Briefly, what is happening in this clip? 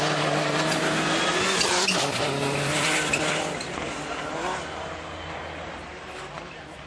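Several turbocharged four-wheel-drive rallycross Supercars racing through a corner, their engines revving up and down with each gear change and lift.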